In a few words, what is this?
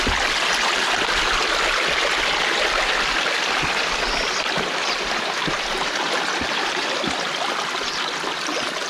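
stream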